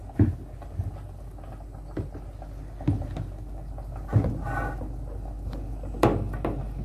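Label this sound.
water tap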